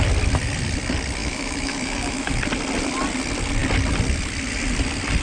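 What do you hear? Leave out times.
Mountain bike being ridden over rocky singletrack: wind buffets the microphone with an uneven low rumble, tyres roll over rock and dirt, and the bike knocks and rattles sharply now and then as it hits rocks.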